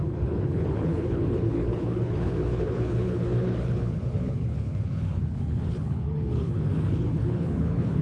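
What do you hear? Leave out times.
Many racing ATV (quad) engines running hard together, a continuous engine noise with revs that rise and fall as they accelerate.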